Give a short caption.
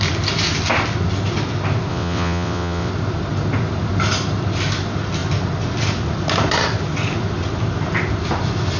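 Plastic being handled in a kitchen: scattered rustles and clicks.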